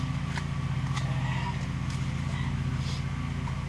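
A steady, low, engine-like mechanical drone runs throughout, with a few light clicks over it.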